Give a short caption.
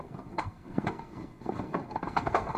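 Hard plastic Nerf blasters knocking and clattering against each other as a hand rummages through a bag full of them, with irregular clicks and knocks.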